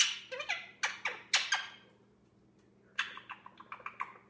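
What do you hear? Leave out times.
Young male Indian ringneck parrot making play noises: a wavering whistle that glides up and down.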